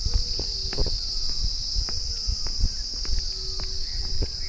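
Footsteps on railway ballast gravel, as irregular crunches and thumps, over a steady high chirring of crickets.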